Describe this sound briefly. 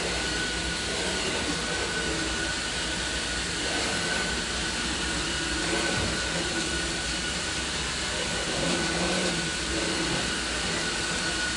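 Samsung cordless stick vacuum running steadily as it is pushed over carpet: a steady high motor whine over a rush of air.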